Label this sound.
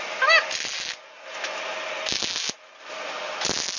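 welder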